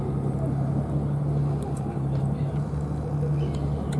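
A steady low engine drone runs throughout, with faint small clicks of a cat chewing wet food.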